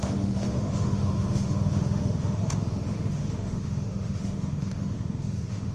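Steady low hum of an engine running, with a single sharp click about two and a half seconds in.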